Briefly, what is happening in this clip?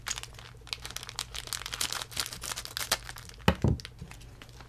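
Thin clear plastic bag crinkling and crackling as fingers handle it and pull at its opening.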